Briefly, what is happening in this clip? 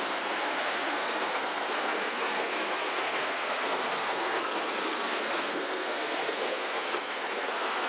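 Fast stream water rushing and splashing over rocks in a rocky creek bed, a steady, unbroken rush.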